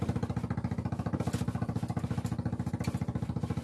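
Small boat engine chugging steadily at a rapid, even beat.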